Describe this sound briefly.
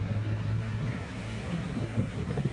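Steady low engine hum.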